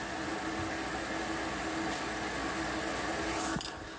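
A steady mechanical hum with a rushing noise, cut off by a sharp knock or click near the end.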